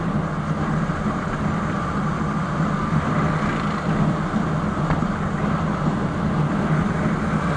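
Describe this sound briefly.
Motorcycle riding at road speed.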